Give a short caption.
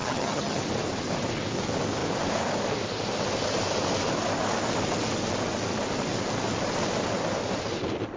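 Loud, steady rush of wind buffeting the microphone in flight on a tandem hang glider, the airflow of gliding flight.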